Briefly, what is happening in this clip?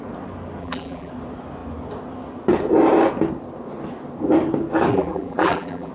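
Hands handling and fitting together a super clamp and an articulated arm: scattered sharp clicks and knocks of metal and plastic parts.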